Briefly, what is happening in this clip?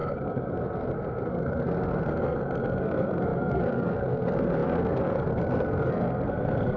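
Riding noise on a mountain bike rider's action camera.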